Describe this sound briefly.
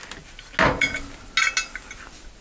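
Steel coil return springs and their hooks clinking and rattling against the steel frame of a bottle-jack shop press as they are hung in place, with scattered metallic knocks and clatter.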